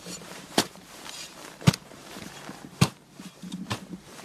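Folding spade chopping into the forest floor while digging a fire pit: three sharp strikes about a second apart, with faint scraping of soil and pine litter in between.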